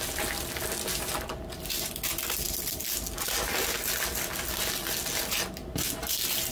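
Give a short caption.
Small plastic bags of diamond-painting drills crinkling and rustling as they are handled and sorted, with many small clicks throughout.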